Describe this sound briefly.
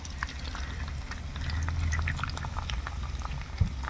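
Raw eggs tapped against the metal spatula and pan to crack them.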